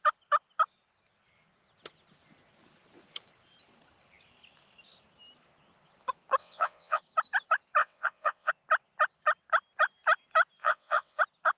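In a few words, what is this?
turkey call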